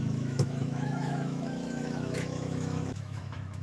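Steady low hum from a karaoke PA speaker with its microphone channel live, with a couple of light handling clicks. The hum drops away sharply about three seconds in.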